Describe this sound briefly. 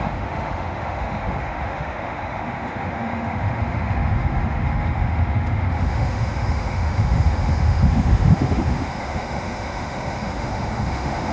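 Freightliner semi truck's diesel engine idling steadily.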